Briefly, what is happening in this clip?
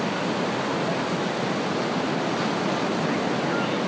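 Ocean surf washing steadily onto the beach and reef, an even rushing hiss with no breaks.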